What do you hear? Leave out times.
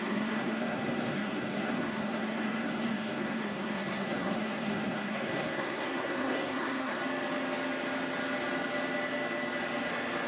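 2001 Mazak Powermaster Universal CNC lathe running under power with its chuck spinning.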